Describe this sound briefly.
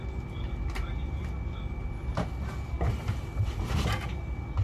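Handling noise as loose cables are worked around a pole: several light clicks and knocks.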